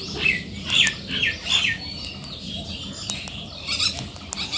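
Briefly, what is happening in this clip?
Outdoor birdsong: birds chirping and calling.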